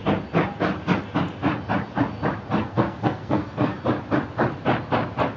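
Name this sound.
steam locomotive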